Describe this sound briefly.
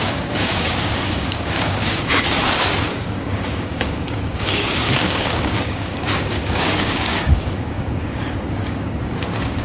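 Crumpled brown packing paper crinkling and rustling in irregular bursts as a cat moves about in it, over a steady low hum.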